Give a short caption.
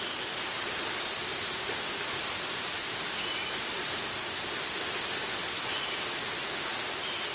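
Waterfall plunging from a high cliff into its pool: a steady, unbroken rush of falling water.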